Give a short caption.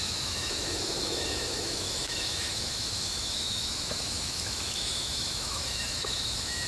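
Steady chorus of crickets, a continuous high trill, with a few faint ticks.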